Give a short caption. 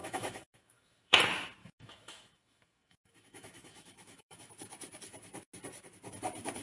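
Coloured pencil scratching back and forth on paper as it shades in a drawing.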